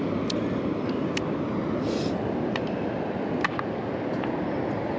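Steady rushing noise of wind and surf, with a few light clicks as the drone and its remote controller are handled.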